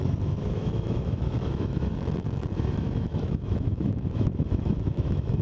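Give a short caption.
BMW R1200RT's boxer-twin engine running on the move, mixed with wind and road noise.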